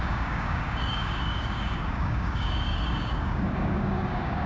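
Steady rumble of road traffic on a nearby roundabout. Two high, steady beeps of about a second each sound in the middle.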